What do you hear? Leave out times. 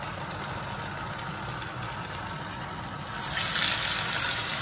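Cassava vadai deep-frying in a pan of hot oil, a steady bubbling sizzle.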